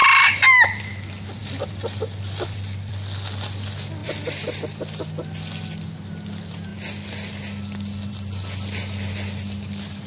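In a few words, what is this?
rooster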